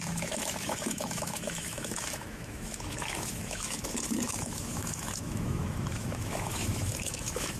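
Hands stirring and squeezing wet sand in a basin of muddy water: sloshing and trickling with irregular small splashes and crackles.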